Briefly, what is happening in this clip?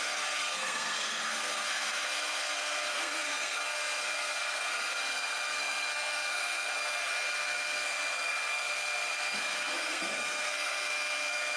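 CNC router spindles carving wood: a steady high whine over the hiss of the bits cutting.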